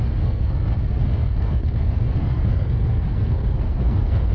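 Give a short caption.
Honda VFR800F sport-touring motorcycle cruising at freeway speed, about 120 km/h in sixth gear: a loud, steady rush of wind buffeting the microphone, with the V4 engine and road noise running underneath.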